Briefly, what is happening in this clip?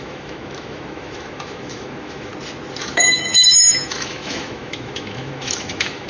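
Hand tools and steel motorcycle parts clinking and rattling as the front end of an M72 frame is worked on.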